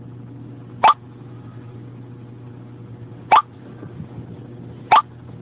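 iPhone iMessage incoming-message sound, three short rising plops spaced about two seconds apart as messages arrive. Near the end comes a quick run of iPhone keyboard tap clicks.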